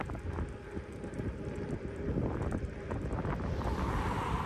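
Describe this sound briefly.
Wind buffeting the microphone on a moving e-bike, a dense low rumble with scattered knocks.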